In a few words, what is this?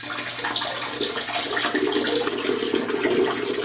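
urination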